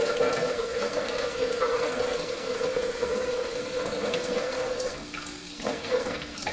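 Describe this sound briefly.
Freshly carbonated water poured slowly from a SodaStream bottle into a clear plastic measuring jug: a steady trickle with a fizzy crackle, to measure 10 fluid ounces.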